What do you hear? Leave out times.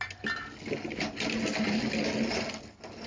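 Paint being stirred with a stick and metal paint tins handled.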